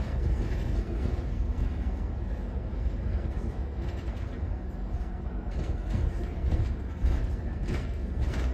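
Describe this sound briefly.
Alexander Dennis Enviro400 double-decker bus under way, heard from inside.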